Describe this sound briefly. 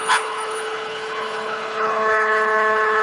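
Heavy-duty tow truck air horns blown in long steady blasts and bursts of short toots as the trucks pass, with a siren rising and falling faintly underneath.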